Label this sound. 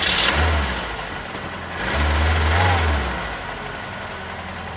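car engine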